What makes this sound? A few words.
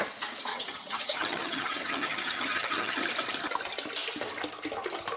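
water pouring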